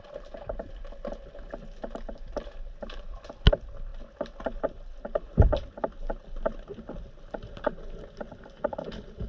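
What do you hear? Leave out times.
Underwater sound picked up by a camera in its waterproof housing: a low rush of water with many irregular clicks and knocks.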